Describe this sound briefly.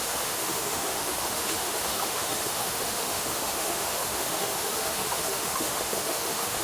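Small, shallow stream running low in the dry season, its water flowing steadily over rocks.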